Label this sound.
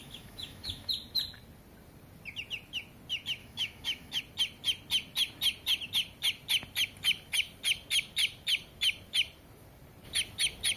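duckling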